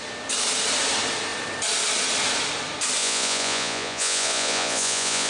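CNC press brake hissing in four bursts a little over a second apart, each starting suddenly and fading away, as it works through its bending cycle.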